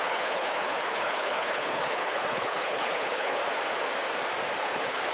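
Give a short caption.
Ocean surf breaking and washing along a beach: a steady, even rush of noise with no single crash standing out.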